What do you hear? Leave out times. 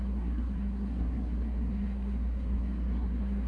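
Steady low hum of a small motor, with a constant tone near 200 Hz and a deeper drone beneath, unchanging throughout.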